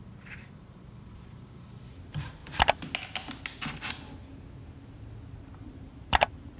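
A cluster of sharp clicks and knocks in a quiet small room, followed a few seconds later by one loud single click.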